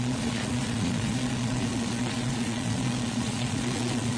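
Onion, tomato and chilli masala with ground spices sizzling steadily as it fries in oil in an aluminium kadai.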